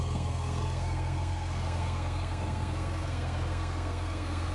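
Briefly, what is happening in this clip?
JCB backhoe loader's diesel engine running steadily while the front loader bucket is worked.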